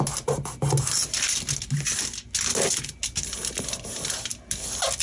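Aluminium foil crinkling and rustling under fingertips rubbing and pressing it down over raised shapes beneath it, in a run of irregular scratchy strokes.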